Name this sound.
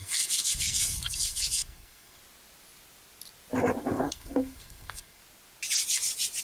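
rubbing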